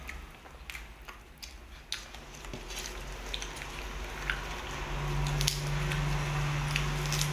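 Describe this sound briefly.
Hands pulling apart cooked chicken and handling crisp lettuce leaves over a plate.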